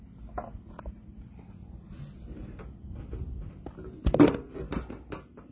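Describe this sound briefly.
Scattered knocks and taps of things being handled.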